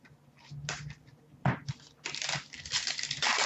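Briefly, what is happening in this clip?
Hockey card pack wrapper being torn open and crinkled: two short rips.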